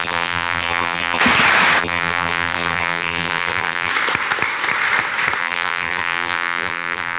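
Audience applauding, a dense patter of clapping that is strongest at first, then gradually thins and fades away near the end.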